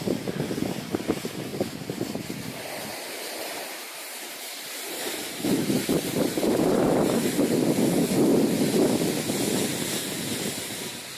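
Wind buffeting the microphone over a rough, crackling scrape of snow close by, like board or boots sliding and crunching across packed snow. It dips briefly about three and a half seconds in, then is loudest from about halfway through until shortly before the end.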